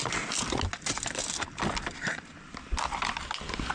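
Plastic rehydrated-meal pouch being handled: irregular crinkles and sharp clicks of the bag.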